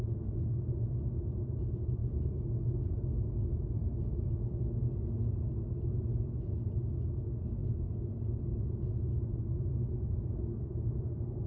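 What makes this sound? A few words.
car road noise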